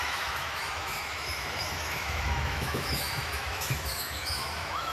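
Basketball game in a large gym: a ball bouncing on the hardwood in a few sharp knocks over a steady din of hall noise, with a short sneaker squeak near the end.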